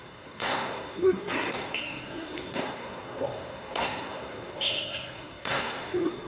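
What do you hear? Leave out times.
Sports shoes stamping and squeaking on a hard indoor court floor during badminton footwork drills.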